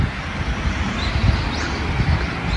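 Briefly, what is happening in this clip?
Low rumble of wind on the microphone beside a standing electric commuter train, with a few sharp clicks.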